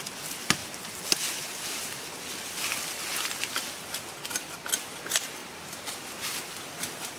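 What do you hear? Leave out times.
Dry grass, brush and twigs rustling and snapping as they are pulled and broken by hand, a run of irregular sharp cracks.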